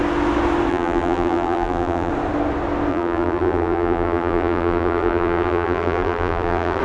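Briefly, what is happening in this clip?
Airbus Beluga A300-600ST's General Electric CF6-80C2 turbofans running with a steady rumble and a droning whine.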